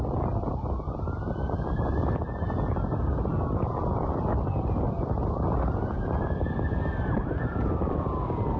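Emergency medic squad's siren on a slow wail, its pitch rising and falling about every two and a half seconds, heard at a distance under heavy road rumble and wind on the microphone.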